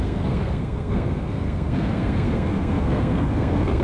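KC-135R Stratotanker turbofan engines in flight overhead, a steady low rumble.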